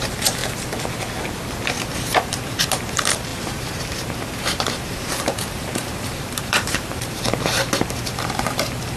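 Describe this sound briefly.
Paper crafting at close range: paper being handled and worked.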